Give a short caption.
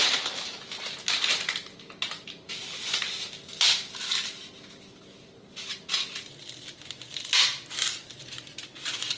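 Kitchen prep sounds.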